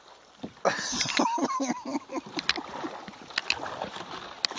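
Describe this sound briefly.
Kayak paddle strokes on slow river water: the blades dipping and splashing, with drips and light knocks.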